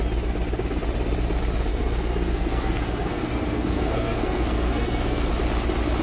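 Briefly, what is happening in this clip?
A formation of three Indian Air Force Mi-17 helicopters flying low overhead, their rotors and turbines making a loud, steady drone.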